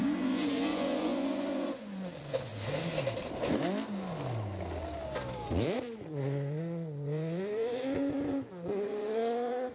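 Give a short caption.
Rally cars driven flat out on a gravel stage, engines revving hard with the pitch climbing and dropping sharply at each gear change, over the hiss of tyres on loose gravel.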